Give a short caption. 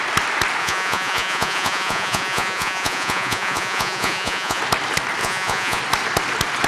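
Large audience applauding steadily.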